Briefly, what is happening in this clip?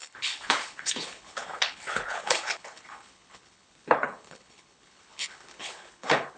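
Baking ingredients being set down one after another on a kitchen countertop: a string of light knocks and clacks from a plastic tub, a small bottle and yogurt cups, with some rustling between them.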